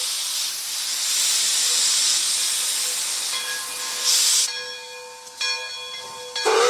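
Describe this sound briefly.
Pere Marquette 1225, a 2-8-4 Berkshire steam locomotive, with steam hissing steadily from its open cylinder drain cocks.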